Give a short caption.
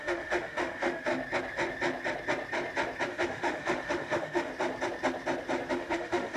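Steam locomotive working.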